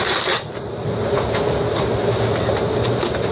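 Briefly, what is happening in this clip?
Hands opening a corrugated cardboard shipping box.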